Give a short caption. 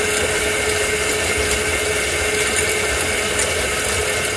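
Gas glassworking torch flame hissing steadily against a turning borosilicate glass tube on a glass lathe, with a steady hum underneath.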